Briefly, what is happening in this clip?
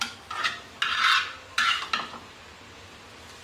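A spoon scraping thick sauce out of a pan and dabbing it over fish, in two bouts of short scrapes.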